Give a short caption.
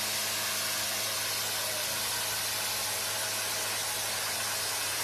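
Mahindra Arjun and Preet tractor diesel engines running hard under load in a tug of war, a loud, steady drone that holds its pitch throughout, with crowd voices mixed in.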